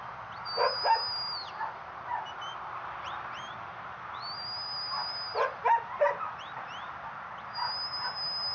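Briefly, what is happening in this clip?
Shepherd's whistle commands to a working sheepdog.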